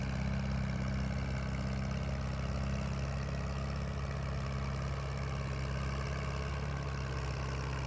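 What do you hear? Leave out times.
Antique Farmall tractor engine running steadily under load while pulling a weight-transfer sled in a tractor pull.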